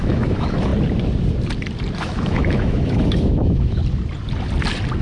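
Kayak paddle strokes splashing through the water, about one every second and a half, under a steady rumble of wind on the microphone.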